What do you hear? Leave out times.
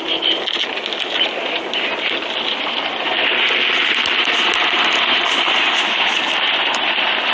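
Crackling hiss of wind and handling noise on a handheld phone mic during a bicycle ride on pavement, with many scattered clicks and rattles.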